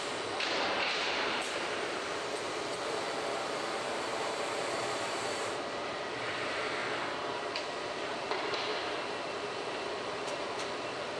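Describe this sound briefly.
PADE CNC BASIC bandsawing centre running: steady industrial machine noise, with a few short louder bursts.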